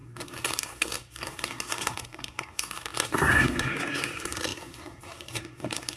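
Plastic instrument packaging crinkling and crackling with irregular small clicks as surgical instruments are handled.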